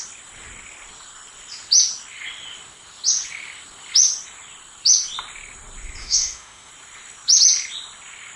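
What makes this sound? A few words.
bird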